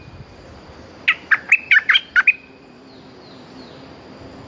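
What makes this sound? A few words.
bulbul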